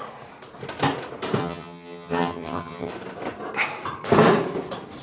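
Sheet-metal rear panel and drum assembly of a Logik tumble dryer being shifted and lined up by hand: a run of short knocks, clicks and scrapes of metal and plastic, the loudest a little over four seconds in.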